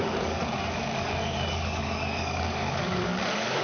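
Monster truck engine running hard at steady high revs, easing off about three seconds in.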